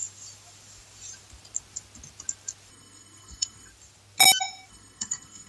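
Computer keyboard typing: light, scattered key clicks, with one much louder sharp clack that rings briefly about four and a half seconds in.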